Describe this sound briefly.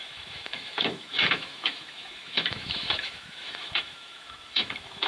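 Mercedes Sprinter van's cab door being handled and opened: a string of sharp latch and handle clicks and knocks.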